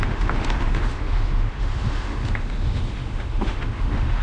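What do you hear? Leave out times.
Wind buffeting the microphone of a riding bicycle, with the tyres rolling over a gravel path.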